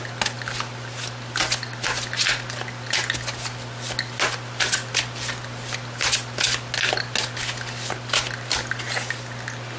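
A tarot deck shuffled by hand, giving a run of irregular soft clicks and slaps of card on card, with a steady low hum underneath.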